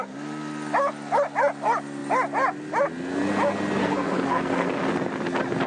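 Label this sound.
dog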